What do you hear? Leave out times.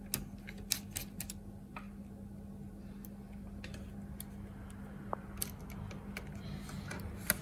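Scattered light clicks and taps of a precision screwdriver and small screws as the heatsink is screwed back onto a MacBook Pro logic board.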